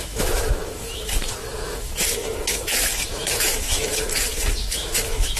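Footsteps through forest undergrowth: irregular crackles and rustles of dry leaf litter, twigs and brushed vegetation underfoot, over a faint steady drone.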